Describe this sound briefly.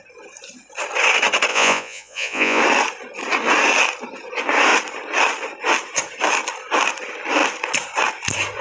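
Crunching and crackling of block ice being bitten and chewed, the ice thickly coated in matcha tea powder, picked up close on a clip-on microphone: many sharp cracks in quick runs, with short pauses between bites.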